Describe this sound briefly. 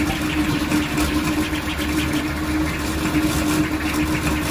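Large toolchanger 3D printer printing at high speed: its motors buzz and whine continuously as the print head makes rapid short moves, over a steady hum.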